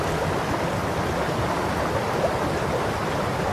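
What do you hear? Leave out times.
Shallow river running over a gravel and stone bed: a steady, even babble of water.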